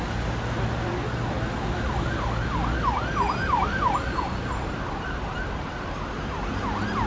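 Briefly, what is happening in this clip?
Emergency-vehicle siren yelping.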